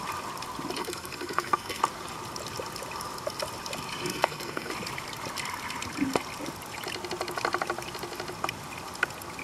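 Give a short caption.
Water sound heard through a camera underwater near the surface: a steady hiss full of small clicks and crackles.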